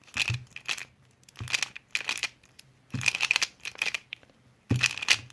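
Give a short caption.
Plastic Pyraminx puzzle being turned fast by hand: bursts of clacking, scraping turns.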